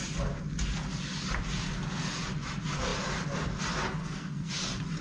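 Hand rubbing along a metal window frame in repeated, irregular strokes, about one or two a second.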